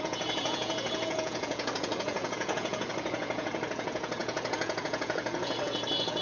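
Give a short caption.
A boat's diesel engine running with a rapid, steady knocking, with people's voices over it.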